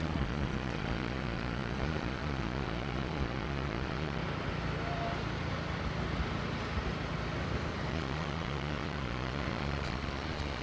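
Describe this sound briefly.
Motorcycle riding along a street: a steady engine drone under heavy low wind noise on the microphone.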